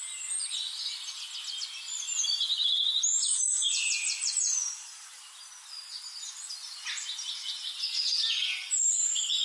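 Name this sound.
birds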